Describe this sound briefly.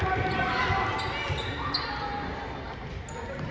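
Basketball bouncing on a hardwood gym court during play, amid voices of players, coaches and spectators echoing in a large gym.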